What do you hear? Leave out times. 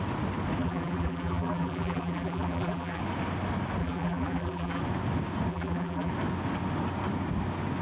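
Lokotrack LT125 mobile jaw crushing plant running steadily with rock passing through it, a dense, unbroken mechanical din of crushing and rattling stone over running diesel engines, with a steady whine in it.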